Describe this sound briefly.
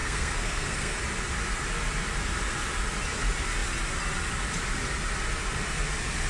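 Electric hair clippers and a T-blade trimmer buzzing as they cut short hair and shave a line design into the side of the head.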